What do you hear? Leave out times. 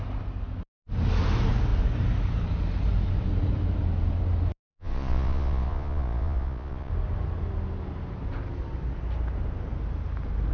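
Street traffic on a wet, slushy road: tyres hissing and engines running, over a steady low rumble of wind on the microphone.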